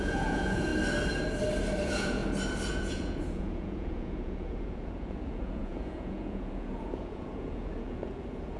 Recording of the worrisome Waterloo tramway station in Charleroi. There's nearly nobody excerpt some beggars sleeping. Tramways make harsh sounds because the tracks are curve.